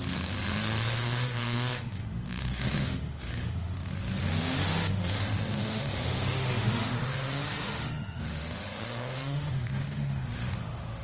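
Engines of several demolition-derby compact cars revving at once, their pitches rising and falling as the cars push and ram one another.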